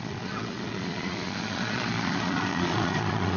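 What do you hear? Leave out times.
A motor vehicle going by.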